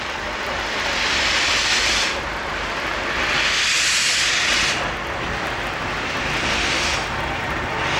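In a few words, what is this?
steam locomotive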